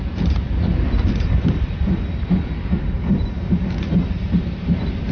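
Western Pacific 165 steam locomotive moving slowly at a distance, with a regular beat about two to three times a second over a low rumble.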